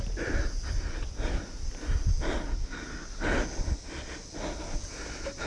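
A person breathing hard, about one breath a second, from the exertion of climbing a tree trunk by wooden pegs. A steady, high insect drone runs behind.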